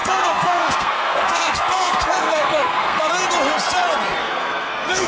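Indistinct voices with no clear words, mixed with scattered short clicks.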